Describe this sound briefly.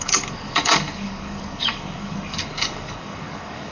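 Scattered light metallic clicks and taps as the metal pieces of a solar collector's mounting frame are handled and lined up against each other.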